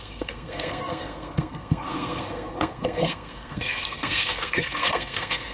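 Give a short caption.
Scrapbook card being folded by hand and its creases pressed flat with a pair of scissors standing in for a bone folder: paper rustling and scraping on the cutting mat, with scattered sharp clicks.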